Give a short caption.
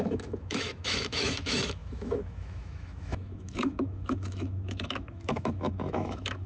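Hand tools working on fasteners and plastic van trim: scattered clicks, rattles and ratchet-like clicking, with short clusters of sharp knocks.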